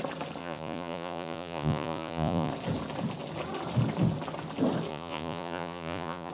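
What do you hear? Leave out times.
Cornstarch-thickened beef gravy simmering in a pan over medium-low heat, bubbling steadily with a few louder pops at irregular moments.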